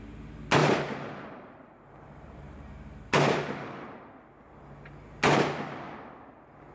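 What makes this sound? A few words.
rifle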